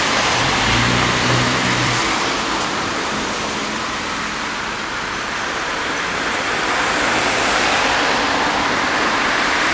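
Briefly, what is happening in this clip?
Street traffic: vehicles passing by, a broad road noise that swells and fades several times.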